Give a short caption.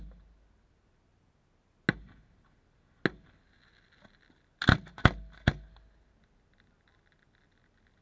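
Aerial firework shells bursting overhead: a series of sharp bangs, irregularly spaced and some in quick pairs.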